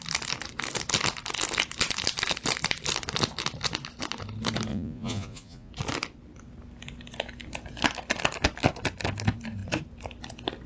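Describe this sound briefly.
Close-miked crinkling and tearing of plastic and paper packaging.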